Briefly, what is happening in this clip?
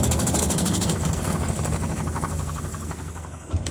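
Sharp automatic washing machine on spin-dry, its drive and tub making a loud, fast, rough knocking rattle: the very noisy spin that the repairer traces to a defective tub assembly.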